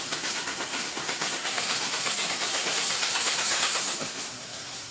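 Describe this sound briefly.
NSW 59 class 2-8-2 steam locomotive 5917 working hard, its exhaust beating in a quick, even rhythm that grows steadily louder as it approaches.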